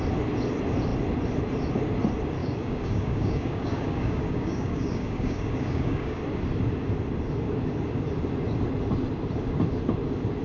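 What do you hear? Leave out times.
Steady rumble and rattle of a long container freight train's wagons rolling past close by on the next track.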